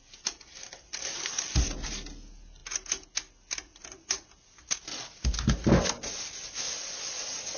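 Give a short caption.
Wrench clicking and knocking on a banjo's tension-hook nuts as they are tightened one after another around the rim, in irregular clicks, with stretches of rubbing as the banjo is handled and turned.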